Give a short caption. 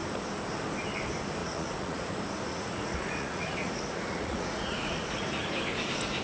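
Steady high-pitched insect chorus.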